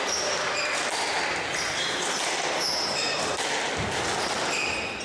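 Squash rally: the ball smacking off rackets and walls several times, with short high squeaks of court shoes on the wooden floor and a murmur of spectators behind.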